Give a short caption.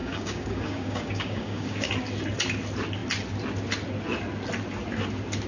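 Eating rice and egg curry by hand: wet squelching of fingers kneading rice into the gravy and smacking, chewing mouths, heard as many short irregular clicks. A steady low hum runs underneath.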